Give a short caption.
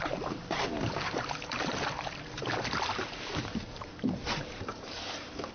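Water lapping and sloshing against a boat hull, with irregular knocks and clatter of handling on board and a faint steady hum underneath.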